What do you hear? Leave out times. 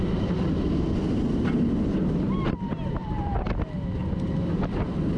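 Bolliger & Mabillard hyper coaster train running its course at speed: a steady roar of wheels on steel track mixed with wind blasting the microphone.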